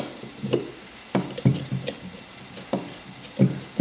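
Phillips screwdriver driving screws back down into the metal housing of an Endress+Hauser TMT142 temperature transmitter: irregular clicks and knocks, about two a second, as the screwdriver turns and is regripped.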